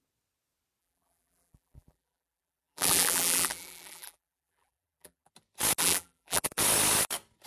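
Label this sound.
impact wrench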